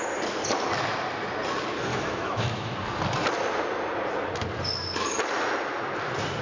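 Squash rally: the ball smacking off the walls and racquets several times, with short squeaks of court shoes on the wooden floor.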